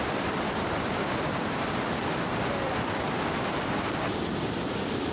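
Fast-flowing water rushing through an irrigation canal's sluice gate, a loud steady rush like a small waterfall.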